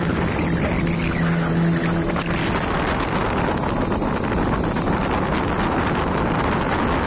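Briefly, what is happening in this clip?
Speedboat engine running steadily at speed, with wind buffeting the microphone and rushing water.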